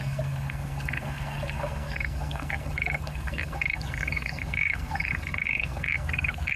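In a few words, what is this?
frog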